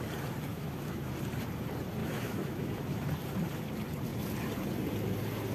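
Wind buffeting the microphone and sea wash aboard an outrigger fishing boat, steady throughout, over a faint steady low hum.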